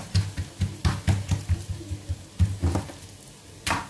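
Hands patting and pressing an oiled ball of msemen dough flat on the work surface: a quick run of soft knocks and slaps, which pauses briefly just after the middle and resumes with a sharper knock near the end.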